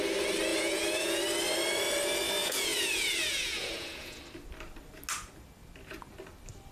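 Electric air blower's motor starting at its minimum speed setting: a whine that rises in pitch as it spins up, then a click about two and a half seconds in and the whine falls as the motor winds down. Another single click follows a few seconds later.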